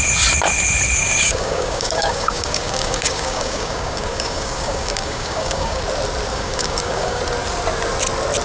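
A steady high insect trill that cuts off about a second in. After it come scattered light clicks of a spoon on metal and plastic dishes over a faint, low warbling call.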